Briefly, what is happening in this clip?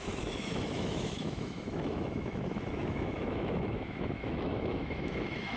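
Boeing 737-700's CFM56-7B turbofan engines at takeoff thrust through the takeoff roll, rotation and lift-off.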